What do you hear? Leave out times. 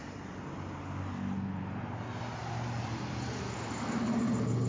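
Street traffic passing on a slushy road.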